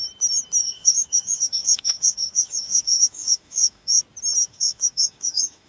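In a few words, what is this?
nestlings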